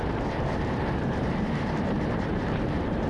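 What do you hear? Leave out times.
Steady ride noise from a Honda VFR1200X V4 sport-tourer at highway speed: a continuous rush of wind and road noise with the engine running underneath.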